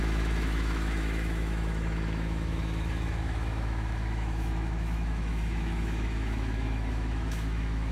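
Compact tractor engine running steadily at a constant pitch while it pushes a shed along on rollers, with a few faint clicks about the middle and near the end.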